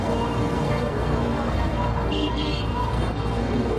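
Street traffic noise with people's voices, and a car horn sounding briefly about two and a half seconds in.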